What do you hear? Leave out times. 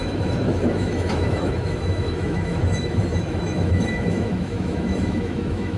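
Konstal 805Na tram running between stops, heard from inside the passenger compartment.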